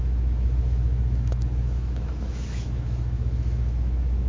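Steady low engine hum inside a tour bus, with a brief click about one and a half seconds in and a short rustle just before the three-second mark.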